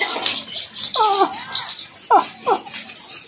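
High-pitched wordless voice making a few short cries or laughs that fall in pitch, the clearest pair near the end.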